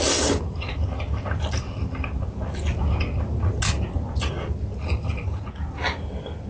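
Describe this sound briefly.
Close-up eating sounds of spicy instant ramen.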